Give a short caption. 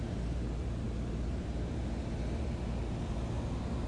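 Light aircraft's engine and propeller heard from inside the cabin in cruise: a loud, steady low drone with airflow noise over it.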